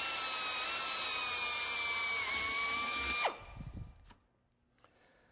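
Variable-speed electric drill running at full speed with a steady whine as a number 40 bit drills through aluminium sheet. The trigger is released about three and a half seconds in and the motor spins down quickly, followed by a faint tap.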